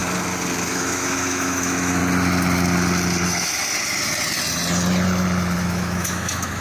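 Riding lawn mower engine running steadily with the blades engaged as it drives over dry brush and rocky desert ground. The engine note drops away about three and a half seconds in, then picks back up.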